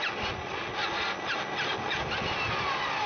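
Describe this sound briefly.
Electric RC truck (Traxxas Telluride) driving on asphalt: its motor and gears whine, the pitch rising and falling with throttle, over tyre rumble and rapid rattling ticks.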